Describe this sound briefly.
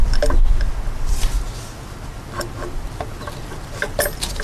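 Scattered light clicks and knocks of a metal thermostat housing being handled and fitted onto the engine by gloved hands.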